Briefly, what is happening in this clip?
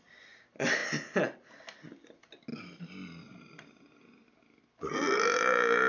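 A young man deliberately forcing out burps.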